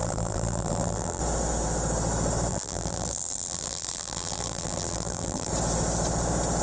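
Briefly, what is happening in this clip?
Diesel engine of a tracked crawler carrying an almond harvester, running steadily at working speed. The continuous almond dehusker clatters and hulled almonds rattle into the bin.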